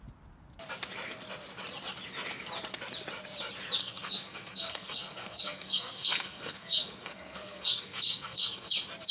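Short, high-pitched animal calls that start about half a second in and repeat about twice a second, each falling slightly in pitch, growing much louder from about three and a half seconds in.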